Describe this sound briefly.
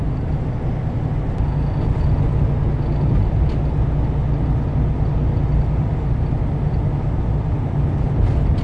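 Semi truck's diesel engine droning steadily at highway speed, heard from inside the cab along with tyre and road noise.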